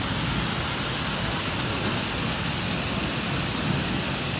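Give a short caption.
Heavy monsoon rain falling steadily, a constant even hiss.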